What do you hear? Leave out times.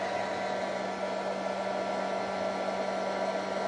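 Hot-air dryer blowing hot air.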